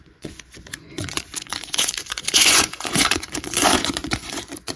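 Foil wrapper of a 2023 Topps Chrome trading-card pack being torn open and crinkled, in a run of tearing and crinkling bursts starting about a second in.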